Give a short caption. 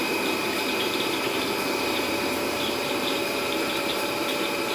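Cooking oil heating and sizzling in a wok: a steady hiss with many light crackles throughout.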